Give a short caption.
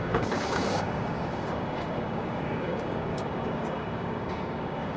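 Car assembly plant floor: a steady machinery din.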